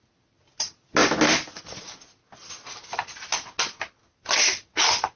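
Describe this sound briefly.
Hex key clicking and tapping as screws are turned into a clear plastic blaster shell.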